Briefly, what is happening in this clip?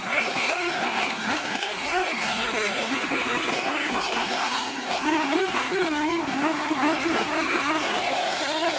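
Several 1/8-scale nitro radio-controlled off-road trucks and buggies racing on a dirt track, their small high-revving engines whining and rising and falling in pitch over one another without a break.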